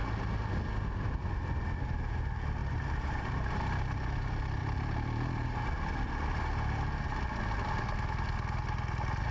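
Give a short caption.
BMW R1200 GS boxer-twin engine heard from on board while riding, over a steady rush of wind and tyres on gravel.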